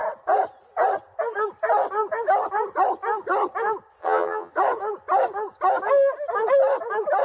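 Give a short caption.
A hound barking treed at the base of a tree, which signals quarry up in the branches.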